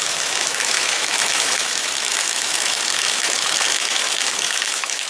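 Steady rain falling on wet, puddled ground: a dense, even hiss flecked with many small drop ticks.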